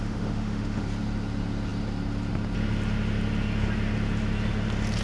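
Steady low motor hum running evenly, with a few faint ticks near the end.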